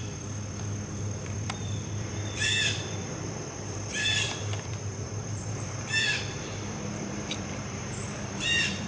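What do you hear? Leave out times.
Blue jay giving loud, harsh calls over and over, about twenty in all, some single and some in quick runs of two or three.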